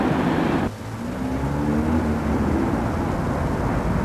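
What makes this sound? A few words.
street traffic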